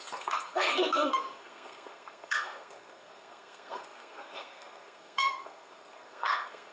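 Squeaker inside a plush fox dog toy squeaking as a basset hound chews and presses it: a quick run of squeaks about half a second in, then three single short squeaks.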